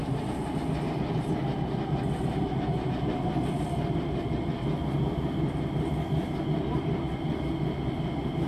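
Kawasaki/Sifang C151A metro train running at speed, heard from inside the car: a steady loud rumble of wheels on rail with a rhythmic clack from its severely flat-spotted wheels.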